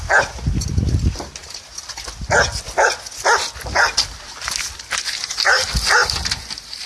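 A small dog barking: eight short barks in three runs of two, four and two, about two barks a second.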